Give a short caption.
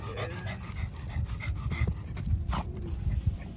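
A dog panting, with scattered light clicks and rustles around it.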